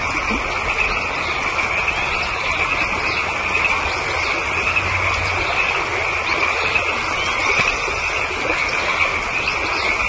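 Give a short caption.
Forest ambience: a steady, high-pitched chorus of calling creatures.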